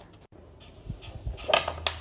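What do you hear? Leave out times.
Kitchen knife sawing through a raw bell pepper, a faint scratching with many small crisp crackles.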